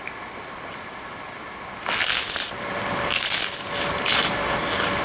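Crunching bites into a puffed rice cake, close to the microphone: three loud crunches about a second apart starting about one and a half seconds in, then fainter chewing crunches.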